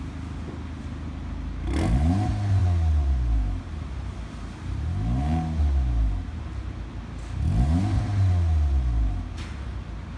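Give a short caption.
Audi TT 45 TFSI's turbocharged 2.0-litre four-cylinder, breathing through an Fi Exhaust valved system with the valves closed, idling and free-revved.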